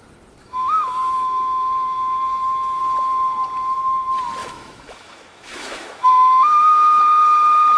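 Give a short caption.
A small flute blown in three long held notes at nearly the same pitch, each opening with a quick upward flick and separated by short pauses.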